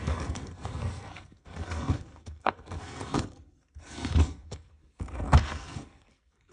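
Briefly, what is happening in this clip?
A work boot scraping and scuffing across a gritty dirt-and-gravel cellar floor, grinding the grit with low thuds. There are about six strong scrapes.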